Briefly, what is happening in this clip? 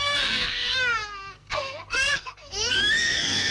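Baby crying hard.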